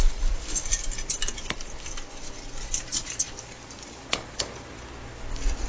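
Wood fire crackling in a folding stainless-steel hobo stove: sharp, irregular pops and snaps over a low, uneven rumble.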